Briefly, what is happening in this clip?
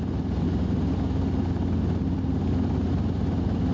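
Helicopter engine and rotor noise heard from inside the cabin in flight: a steady low hum with a few held tones in it, unchanging throughout.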